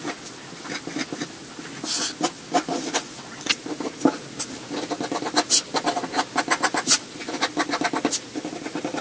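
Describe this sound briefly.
Mechanical pencil strokes scratching on drawing paper, faint, short and irregular.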